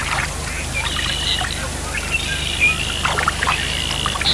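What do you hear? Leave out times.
Trumpeter swans giving several short honking calls, with light splashing of water as they move and feed.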